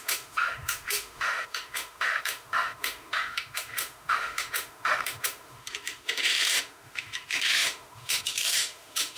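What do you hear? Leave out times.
Small metal magnetic balls clicking and snapping against one another as they are pressed into rows and slabs by hand, in quick irregular clicks.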